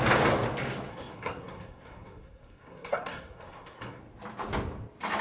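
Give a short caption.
Hand building work with wood: an irregular run of knocks and scraping.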